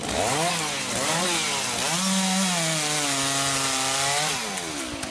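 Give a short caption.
Chainsaw revving up and cutting into a felled tree trunk in four long bursts, its pitch dipping and wavering under load, with the engine dropping back to a lower, quieter run between cuts.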